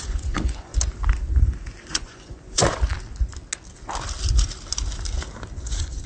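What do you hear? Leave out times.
Crinkling and tearing of a thin material, with many scattered sharp clicks.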